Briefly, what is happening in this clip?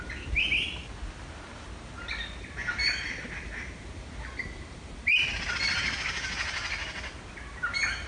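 Birds calling.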